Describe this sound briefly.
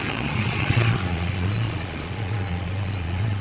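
Motorcycle engine running steadily while riding along a lane, with road and wind noise.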